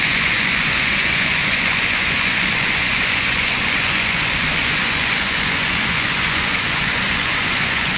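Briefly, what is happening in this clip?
Tiered waterfall spilling over rock ledges into a stream: a steady, unbroken rush of falling water.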